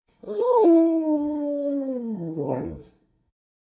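A single long canine howl that rises at the start, holds steady, then falls away and stops about two and a half seconds in.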